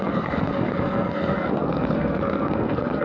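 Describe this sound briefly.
Wind rushing over a bicycle-mounted Garmin VIRB action camera's microphone and road-bike tyres on asphalt at about 25 mph in a group ride, with a steady hum and scattered sharp clicks and ticks from the bike and road.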